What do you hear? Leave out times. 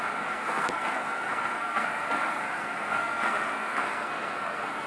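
Car engine idling with the AC compressor clutch engaged and spinning, the compressor now running because refrigerant has been added to a system that was nearly empty. A steady high tone sits over the running noise.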